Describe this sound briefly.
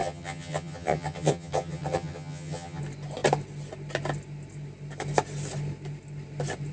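Scattered light clicks, taps and scraping as a can is emptied into a plastic mixing bowl by hand, over a steady low hum.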